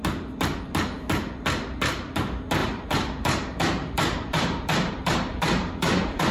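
Rapid, even blows driving a handlebar grip onto a bicycle handlebar that has been sprayed with alcohol, about three knocks a second, getting louder toward the end.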